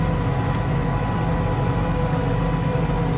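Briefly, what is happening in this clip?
John Deere 9660 combine harvester driving on a paved road, heard from inside the cab: a steady, loud engine and drivetrain drone with a constant whine over it.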